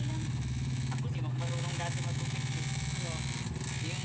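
Electric hair clippers buzzing steadily while cutting hair, a constant low hum, with faint voices in the background.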